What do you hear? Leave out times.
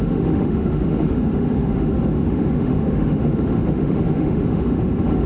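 Boeing 737-500's CFM56-3 turbofan engines at takeoff thrust, heard inside the cabin over the wing during the takeoff roll. A loud, steady rumble with fan whines on top.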